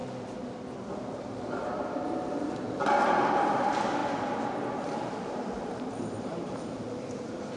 Dzerginsk, Nikolo-Ugreshsky Monastery, inside Spaso-Preobragensky Cathedral
Province of Moscow, Russia, 22 May, 16:00